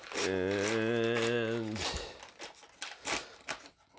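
Brown paper ration bag being torn open, with short crackles and tearing clicks. About half a second in, a man hums one low, slightly wavering note for about a second and a half.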